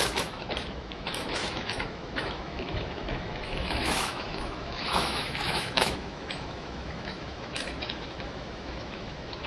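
Plastic zip-lock sandwich bag crinkling and rustling in the hands, irregular crackles as it is pulled open and its freeze-dried lamb fettuccine is tipped out into a mug of boiled water. The crinkling is busiest from about three to six seconds in, while the bag is emptied.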